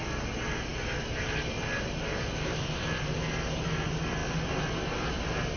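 HO-scale brass F7 A-B diesel model running along the track, its motor and gears making a faint, steady hum with light rhythmic wheel noise.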